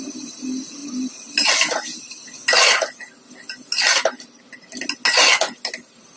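Steel spatula scraping and clanking against the inside of an aluminium pressure cooker as bitter gourd masala is stirred, in about five strokes roughly a second apart.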